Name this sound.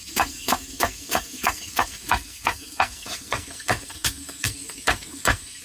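chopping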